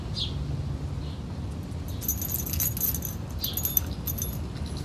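Metal dog tags jingling on a collar as a dog moves and plays, a run of jingles from about two seconds in until about four and a half seconds.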